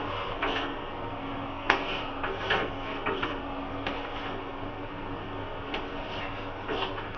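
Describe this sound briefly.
Steel spatula scraping and stirring thick, sweetened reduced milk (kheer) in an aluminium kadai, in repeated irregular strokes against the bottom and sides of the pan.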